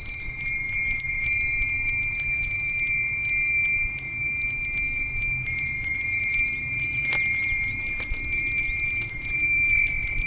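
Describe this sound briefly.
A set of Japanese wind chimes (fūrin): Myochin fire-tong rods, Nambu cast-iron bells, Nousaku metal bells and a sanukite stone chime, ringing together in a breeze.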